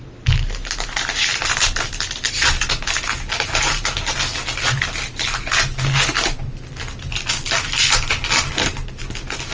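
Foil wrapper of a Panini Mosaic soccer card pack crinkling and tearing as it is opened by hand. The crackling starts about half a second in, pauses briefly near the three-quarter mark, then comes again.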